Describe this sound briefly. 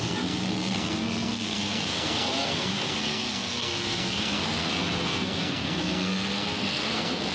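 Demolition derby cars' engines revving hard and dropping back as they ram one another.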